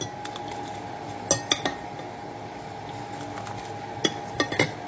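Metal fork clinking and scraping against a plate of rice while eating: a few sharp clinks about one and a half seconds in and another cluster near the end. A steady hum runs underneath.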